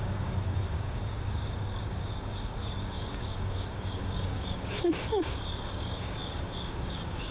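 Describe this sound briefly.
A steady, high-pitched chorus of insects, with a low rumble beneath.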